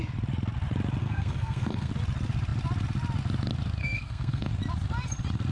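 Small motorcycle engines running at low revs, a steady low drone, with faint voices of people talking over it.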